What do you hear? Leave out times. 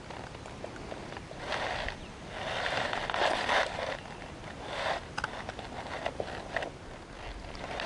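Irregular rustling and crackling as a spinning reel is cranked and a lure is dragged in through bankside grass and weeds.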